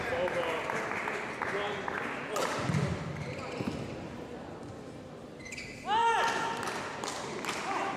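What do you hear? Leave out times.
A badminton rally: sharp cracks of rackets striking the shuttlecock at irregular intervals, mixed with the squeaks of court shoes on the hall floor as the players move and lunge.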